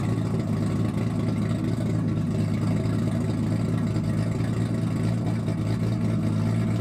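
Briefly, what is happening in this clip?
Nissan Skyline R32 GT-R's RB26DETT twin-turbo straight-six engine.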